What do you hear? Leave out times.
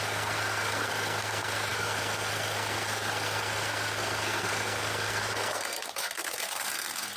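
Plastic toys cracking and snapping as a car's tyre rolls over them, in three separate bouts of crunching, over the steady hum of the car's idling engine.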